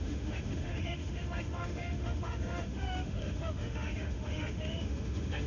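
Dirt late model race car engines rumbling steadily as the field rolls on the track, with a man talking over them.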